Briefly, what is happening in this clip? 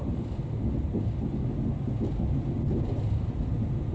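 Low rumble of a Class 390 Pendolino electric train running on the rails, heard inside the passenger coach.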